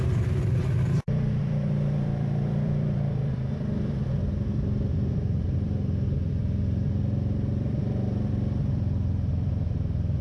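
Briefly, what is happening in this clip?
Polaris RZR side-by-side engines running steadily as the machines wade a flooded mud trail.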